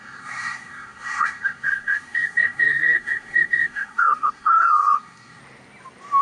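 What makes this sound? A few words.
whistle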